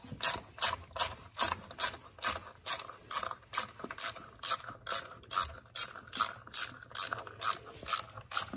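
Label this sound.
ratchet wrench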